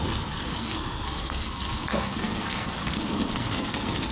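Outdoor marina ambience: a steady low hiss of wind and water with a faint low rumble underneath, and one sharp click about two seconds in.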